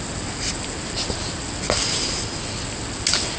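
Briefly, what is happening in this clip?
Mostly near silence, broken by a handful of faint ticks and a soft rasp as a needle and embroidery floss are pushed and pulled through cross-stitch canvas.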